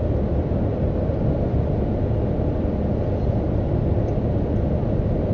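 Steady low outdoor rumble with no distinct source, with two faint ticks about two-thirds of the way through.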